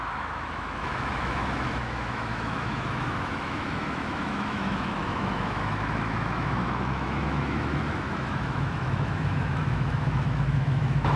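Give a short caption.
Classic and everyday cars driving past one after another, engines pulling under road and tyre noise.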